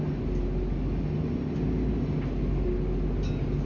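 ADL Enviro 400 double-decker bus's engine and drivetrain running steadily while under way, a low drone heard from inside the upper deck. A single sharp click about three seconds in.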